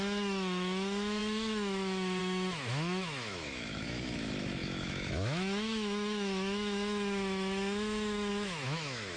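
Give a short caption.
Stihl chainsaw cutting into the base of a Robinia trunk at full throttle, its engine note sagging and wavering as the chain bites into the wood. Several times it drops back to idle between cuts and revs back up into the wood.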